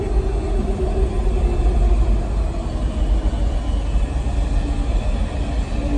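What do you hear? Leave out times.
A Washington Metro train approaching through the tunnel into a vaulted underground station: a deep, steady rumble with a humming motor tone.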